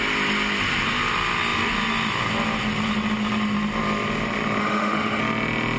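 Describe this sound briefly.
Honda CB350 parallel-twin engine running at racing speed, heard from a helmet camera with wind rushing over the microphone.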